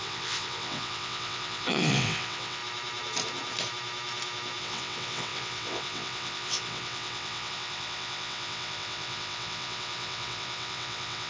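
A few light clicks and taps from small laptop parts being handled while the CMOS battery is disconnected for a reset, over a steady background hum. A single loud swish falling in pitch comes about one and a half seconds in.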